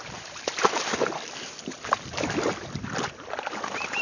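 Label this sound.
waterfowl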